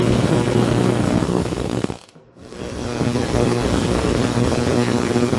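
Home-built Tesla coil firing, its sparks giving a loud, harsh buzzing crackle. It cuts out briefly about one and a half seconds in, then starts again.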